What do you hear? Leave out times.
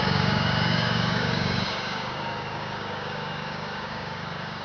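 Ride-on lawn mower engine running steadily as the mower drives across the lawn.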